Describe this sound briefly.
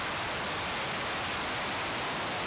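RS-25 liquid-hydrogen and liquid-oxygen rocket engine firing on a test stand: a loud, steady roar that holds without a break.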